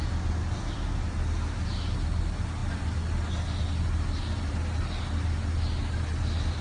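Steady low outdoor rumble, like distant traffic, with faint short high chirps recurring every second or so.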